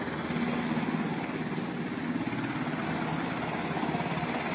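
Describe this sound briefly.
UH-60 Black Hawk helicopter's rotors and turbine engines running close by, a steady loud rushing noise as it moves along the airfield in its own dust.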